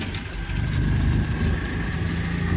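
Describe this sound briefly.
Road vehicle's engine and road noise heard from inside the cabin while driving, with scattered rattles and knocks.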